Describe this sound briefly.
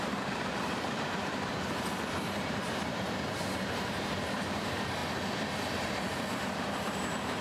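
A mixed manifest freight train's tank cars, autorack and covered hoppers rolling past, giving a steady, loud noise of steel wheels on rail.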